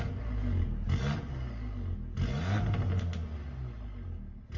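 Audi S3 (8Y) 2.0-litre turbocharged four-cylinder, breathing through an aftermarket 4-inch downpipe, revved on a cold engine in dynamic exhaust mode. There are about three short blips, each climbing and falling back toward idle, with a few sharp cracks from the exhaust after the later revs.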